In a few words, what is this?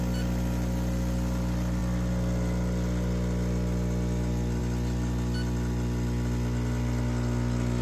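espresso machine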